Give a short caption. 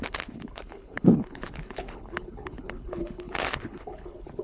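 Muffled underwater sound from a camera housing among scuba divers: scattered clicks, knocks and gurgling from the divers' bubbles.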